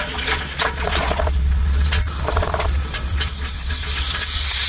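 Radiator bleed valve being opened with a key: small metallic clicks and scraping, then a hiss about four seconds in as air is drawn into the radiator while the heating system drains down.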